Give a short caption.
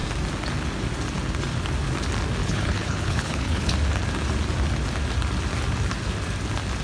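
Steady rain falling on wet pavement, an even hiss with a low rumble underneath.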